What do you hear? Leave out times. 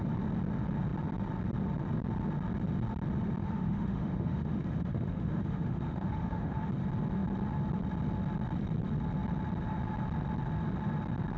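Steady tyre and road noise from a 2020 Hyundai Ioniq Electric cruising at expressway speed, heard from inside the car, with a thin steady whine over it.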